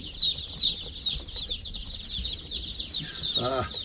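Many day-old chicks peeping together, a dense, unbroken chorus of short high peeps. About three and a half seconds in, a brief lower-pitched call sounds over them.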